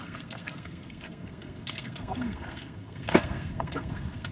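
Hands sloshing and splashing in a shallow pool of muddy water while groping for fish, with scattered short splashes, the loudest a sharp slap near the end, over a low steady rumble.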